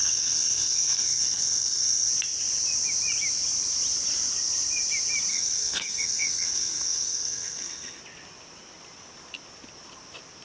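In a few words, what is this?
insect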